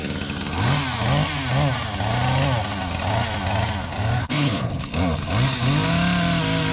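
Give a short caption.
Chainsaw cutting up downed tree trunks.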